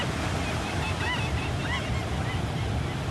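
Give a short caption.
Ocean surf washing steadily, gradually fading out, with a few short high calls scattered through it.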